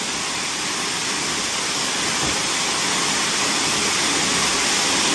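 Waterfall pouring into a rock pool: a steady rush of falling water, growing slightly louder toward the end.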